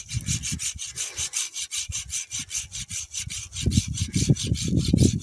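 Hand saw cutting through a piece of firewood in quick, even back-and-forth strokes, several a second. A louder low rumble joins about three and a half seconds in.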